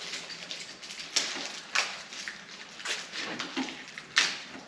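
Packaging being handled, rustling and crinkling like plastic wrap, with several sharp crackles.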